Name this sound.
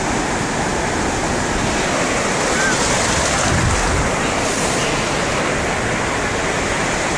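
ocean waves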